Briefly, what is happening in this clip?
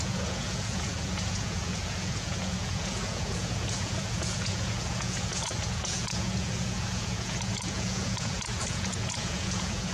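Steady outdoor hiss over a low rumble, with water dripping after rain.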